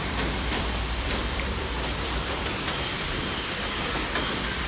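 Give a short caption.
Wet street ambience in the rain: a steady wash of rain and wet-road noise over a low, steady rumble, with a few short knocks.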